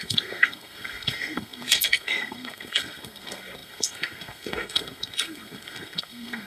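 Irregular sharp clicks and knocks of trekking-pole tips and footsteps striking roots and earth on a steep trail, with clothing and gear rustling; the loudest knocks come about two and three seconds in.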